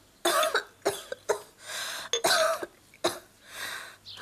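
A person coughing repeatedly: about six short coughs in the first three and a half seconds, with breathing between them.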